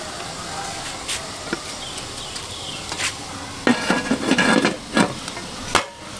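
Aluminium steamer pot and its domed lid clattering as the lid is fitted: a run of ringing metal knocks and scrapes about four seconds in, then one sharp metallic clank near six seconds as the lid seats.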